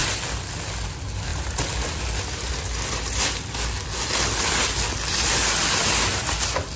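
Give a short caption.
Clear plastic bag crinkling and rustling as it is handled and pulled off a horse-head mask.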